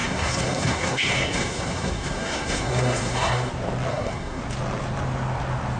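Hoofbeats of a quarter horse gelding on soft dirt arena footing, with a sharp knock about a second in; the hoofbeats grow quieter as the horse slows to a walk.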